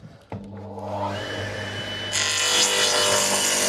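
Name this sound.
radial arm saw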